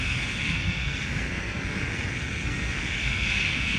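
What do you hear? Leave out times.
Steady rushing wind over the microphone in flight.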